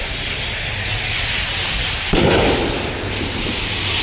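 Two firecracker bangs about two seconds apart, the first a little past halfway and the second right at the end, each ringing briefly, over a steady background hiss.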